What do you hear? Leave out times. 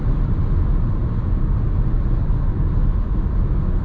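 Steady cabin noise of a 2021 Renault Arkana 1.3 TCe cruising at motorway speed, heard from inside the car: a low, even road and tyre rumble with wind noise.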